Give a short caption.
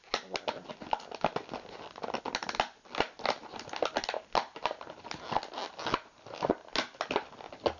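Stiff clear plastic blister packaging of a toy crinkling and crackling as it is handled and pulled apart, with many sharp clicks and snaps throughout.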